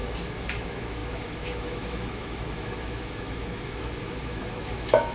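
Steady low hum of kitchen background noise, then near the end a sharp clank of stainless steel kitchenware with a short ringing tone, followed by a second lighter clink.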